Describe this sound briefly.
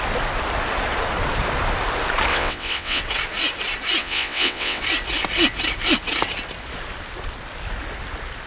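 Steady wind and lapping lake water.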